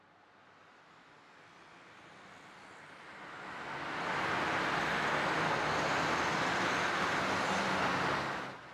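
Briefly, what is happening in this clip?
City street traffic noise fading in and swelling to a steady level.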